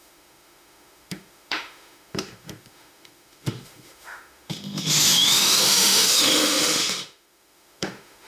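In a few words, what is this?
screwdriver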